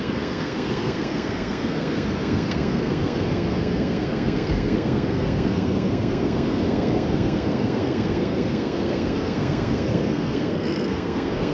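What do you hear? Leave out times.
Surf breaking and washing up a sandy beach, mixed with wind buffeting the microphone, a steady rumbling rush.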